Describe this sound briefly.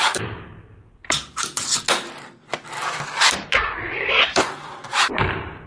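Fingerboard tricks: sharp clicks of the board popping and landing, and short scraping runs as the trucks grind and slide along the edge of a tile-topped ledge, repeated several times.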